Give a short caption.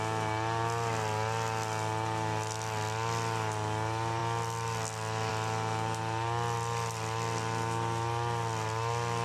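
Vintage Stihl FS 90 AV brushcutter engine running at high speed while its trimmer line cuts grass, its pitch wavering up and down as the load changes.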